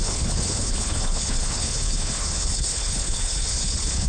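Steady high hiss over a low rumble, with a couple of soft bumps from the camera being handled close to a kitten's paw.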